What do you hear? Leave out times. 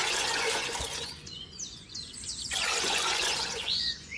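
Liquid runs steadily from a thin plastic hose into a small plastic tub.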